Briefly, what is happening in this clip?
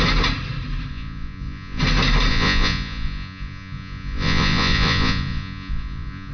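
Double-stack intermodal freight train rolling past.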